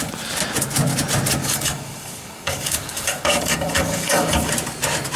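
Handling noise: irregular light clicks and knocks with some rubbing, quieter for a moment partway through.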